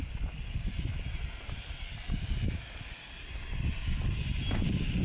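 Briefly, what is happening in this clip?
Wind buffeting the microphone in uneven gusts, over a steady faint hiss.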